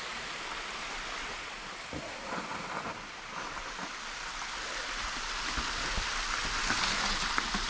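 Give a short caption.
Mountain bike riding a rough trail: tyres rolling over uneven ground with many knocks and rattles, and wind buffeting the action camera's microphone.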